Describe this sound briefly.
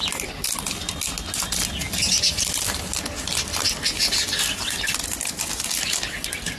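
Cadbury Dairy Milk bar's wrapper and foil crinkling and crackling as they are peeled off by hand.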